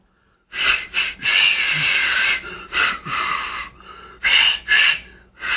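A person blowing air through pursed lips in a series of breathy, toneless bursts, trying to whistle and failing to produce a note.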